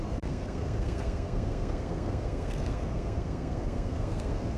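Steady rushing noise of a fast river current below a dam, with wind on the microphone.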